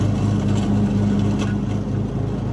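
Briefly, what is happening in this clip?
Riding lawn mower engine running steadily just after a start on choke.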